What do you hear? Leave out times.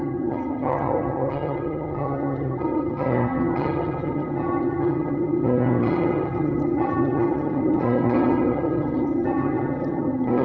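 Several church bells at Lourdes ringing together in a continuous peal to call the faithful to mass. Their strikes overlap without pause over a low, lasting hum.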